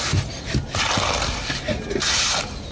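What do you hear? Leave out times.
Hand trowel scraping and smoothing wet concrete on a roof surface, in repeated irregular strokes, some long and sweeping and some short and sharp.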